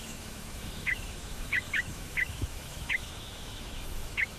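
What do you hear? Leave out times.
A bird giving about nine short, sharp call notes, some single and some in quick runs of two or three.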